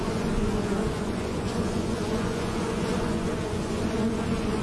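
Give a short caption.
Many honeybees buzzing at their hive entrance as they come and go: a steady, unbroken hum of wingbeats.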